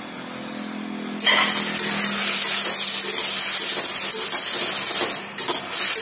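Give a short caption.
Soaked rice being stirred and fried in oil and ghee in a stainless steel pressure cooker.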